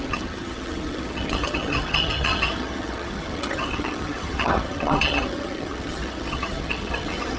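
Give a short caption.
Metal utensil clinking and scraping against a cooking pot in scattered, irregular clinks with brief ringing.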